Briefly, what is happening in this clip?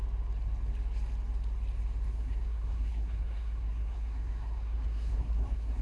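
Steady low rumble from a large container ship passing close by, mixed with wind buffeting the microphone.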